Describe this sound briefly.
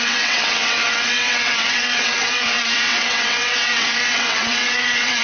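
Immersion (stick) blender running steadily in a stainless steel pot, mixing lotion.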